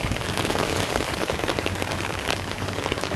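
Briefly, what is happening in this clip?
Rain falling steadily on standing floodwater and soaked ground.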